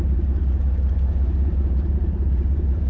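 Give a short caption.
A fishing boat's engine running steadily, a low, even rumble with no change in pitch.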